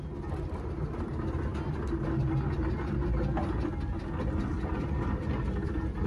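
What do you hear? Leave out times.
Steam roller passing close by.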